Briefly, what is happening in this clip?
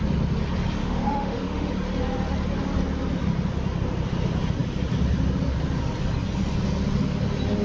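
Motorcycle engine running steadily while riding, its pitch shifting a little with speed, over a constant rush of road and wind noise.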